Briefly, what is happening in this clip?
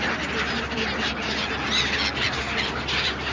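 A large flock of migratory birds calling, many short squawks and cries overlapping in a dense continuous chatter, with a steady low hum beneath.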